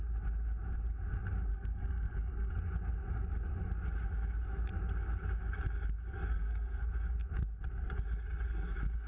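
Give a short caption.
Steady low rumble of wind and vibration picked up by a camera riding on a fat bike over a snow-packed trail.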